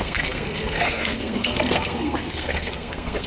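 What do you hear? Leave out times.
Light water splashing and trickling, with scattered small splashes, as fish are scooped by hand from a net lying in shallow pond water.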